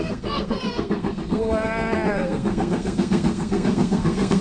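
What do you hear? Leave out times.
Steam locomotive approaching along the track, its running noise growing steadily louder. A small child's voice calls out "wow" a few times over it.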